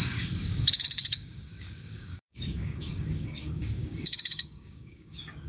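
Cucak matahari songbird calling: two fast rattling bursts of about eight notes each, about a second in and again about four seconds in, with a few short high chirps in between and after. A steady low rumble runs underneath.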